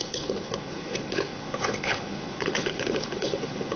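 Light, irregular plastic clicks and taps of Lego pieces being handled as a minifigure is pushed into the seat of a small Lego car and the roof piece is pressed on.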